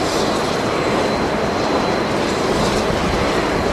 Boulogne-sur-Mer, wind generators - BsM, wind generators
Large wind generators in the harbour of Boulogne-sur-Mer. Zoom H2.
April 2009